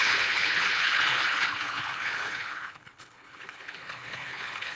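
A Bachmann HO scale model train running along the track with a steady whirring rattle and faint clicks. About three seconds in, the sound drops away sharply, then returns fainter.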